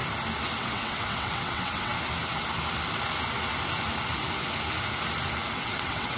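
Thin beef strips sizzling steadily in a pan as they cook in their own juices.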